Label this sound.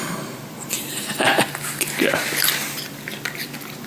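dog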